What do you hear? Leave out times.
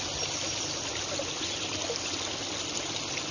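Shallow creek water running and trickling steadily over leaves and stones.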